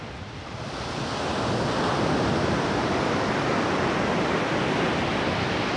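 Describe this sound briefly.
Ocean surf breaking on a sandy beach and washing up the shore.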